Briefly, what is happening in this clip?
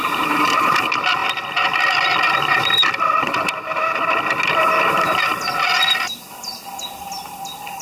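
Garden-scale model train running on outdoor track: the locomotive's motor and gearing whirring with a clicking rattle of wheels on rail.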